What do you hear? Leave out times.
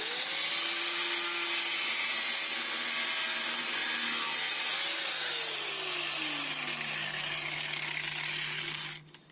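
Angle grinder with a cut-off wheel cutting and trimming rusted sheet steel of a pickup's cab corner and inner rocker.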